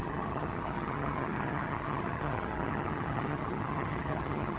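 Steady, distant rumble of an Airbus A321neo's jet engines as it moves along the runway.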